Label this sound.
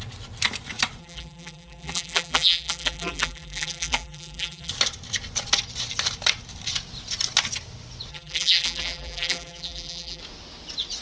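mockingbird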